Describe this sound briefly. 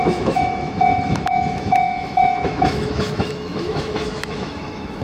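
DF200-hauled container freight train pulling away, its wagon wheels clicking over the rail joints and fading into the distance.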